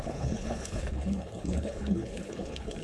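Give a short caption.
Scuba regulator breathing heard underwater.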